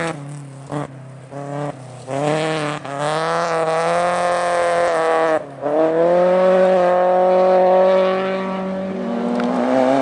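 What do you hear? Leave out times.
Rally car engine revving hard on a gravel stage, its pitch climbing through each gear and dropping at every shift or lift.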